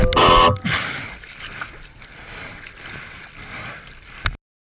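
Water splashing over a surfboard as the surfer paddles, a loud splash at the start, then softer sloshing and gurgling of water against the board. A sharp click comes just before the sound cuts off suddenly.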